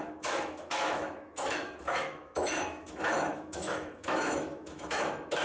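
Ash being scraped and raked out of the steel firebox of a Narvi wood-burning sauna stove, metal scraping on metal in quick repeated strokes, about two a second.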